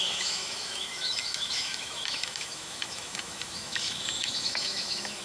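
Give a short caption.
Woodland songbirds singing, a continuous chorus of chirps and warbles, broken by scattered sharp clicks.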